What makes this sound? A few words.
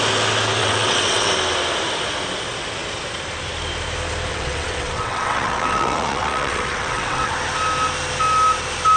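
truck backup alarm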